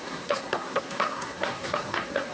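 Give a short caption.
Meat cleaver chopping and mincing pork and greens in a metal pan.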